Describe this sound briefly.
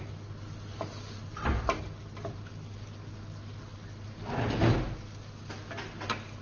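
Wooden spatula scraping and knocking against a wok as chicken and green beans are stir-fried, in scattered irregular strokes.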